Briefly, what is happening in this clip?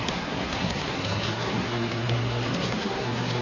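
Freight cars rolling past on the rails: a steady rushing clatter of steel wheels, with frequent sharp clicks.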